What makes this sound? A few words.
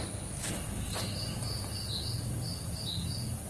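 cricket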